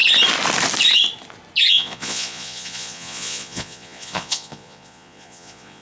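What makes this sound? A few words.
bedding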